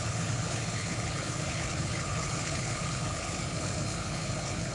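Large engine of a mobile crane running steadily, a low even drone with no change in pitch.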